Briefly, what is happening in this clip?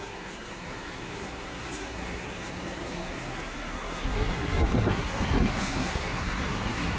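Road traffic and idling vehicle engines outdoors: a steady wash of traffic noise with a low engine hum.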